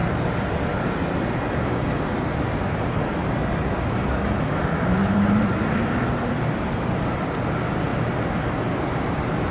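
Jet airliner engine noise: a steady rushing sound with a low hum that rises slightly in pitch around the middle.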